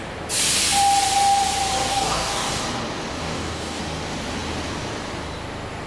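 SEPTA Broad Street Line B-IV subway car standing at the platform with a low steady hum. About half a second in, a loud hiss of air starts and cuts off about two and a half seconds later. A steady high tone sounds for about a second and a half in the middle of it.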